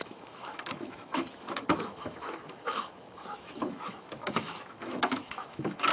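Two dogs, a flat-coated retriever and a shepherd/retriever/pit mix, play-fighting on a wooden deck: short growls and huffing breaths mixed with irregular scuffs and clicks of claws and bodies on the deck boards.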